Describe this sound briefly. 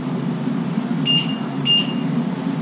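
Electric cooktop's touch controls beeping as settings are pressed.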